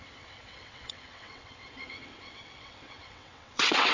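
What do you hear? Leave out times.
A few faint clicks.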